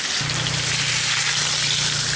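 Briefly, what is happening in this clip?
Spice-rubbed lamb pieces frying in hot oil in a cast-iron pot, giving a steady, loud sizzle.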